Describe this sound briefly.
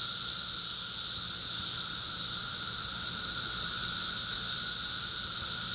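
Chorus of 13-year periodical cicadas: a steady, unbroken high-pitched buzz with a lower, steady whine beneath it.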